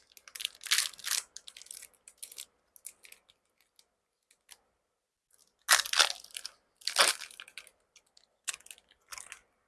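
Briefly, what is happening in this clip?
Close-miked mukbang eating sounds of bánh ít lá gai, sticky rice cakes in leaf wrapping: chewing and wrapper-handling noises in three clusters of sharp bursts with quiet gaps between.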